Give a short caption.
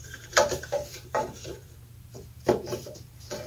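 Scattered light knocks, taps and clicks of a wooden corner-brace block and a small metal clamp being handled and test-fitted into the corner of a wooden bench frame.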